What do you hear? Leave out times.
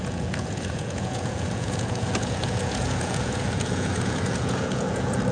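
A motor vehicle engine running at idle: a low, steady rumble with a faint hum.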